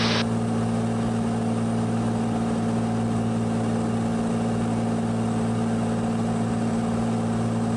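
Steady drone of a Cirrus SR22's six-cylinder piston engine and propeller in level cruise, heard inside the cabin.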